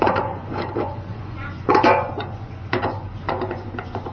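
Several sharp metallic knocks and clinks with a short ring, the loudest about two seconds in, over a steady low hum.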